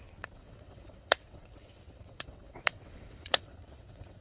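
Wood fire crackling: a low steady rumble with about five sharp, irregular pops, the loudest near the middle.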